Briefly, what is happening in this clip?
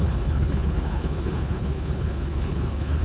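City transit bus running as it drives, heard from inside the passenger cabin: a steady low rumble of engine and drivetrain.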